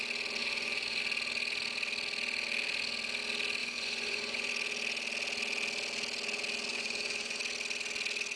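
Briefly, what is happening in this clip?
Excalibur scroll saw running steadily with a fine 2/0 reverse-tooth blade cutting slowly through maple along a tight curve: a steady hum under a high buzz.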